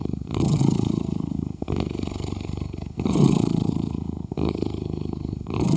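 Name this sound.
cat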